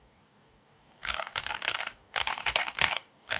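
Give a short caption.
Typing on a CM64 custom mechanical keyboard with lubed KTT Wine Red linear switches in a plastic case: quick runs of keystrokes in short bursts.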